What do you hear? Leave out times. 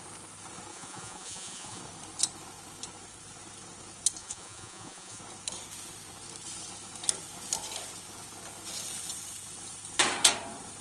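Tiger prawns sizzling on the hot grates of a gas barbecue grill.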